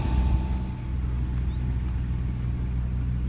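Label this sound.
engine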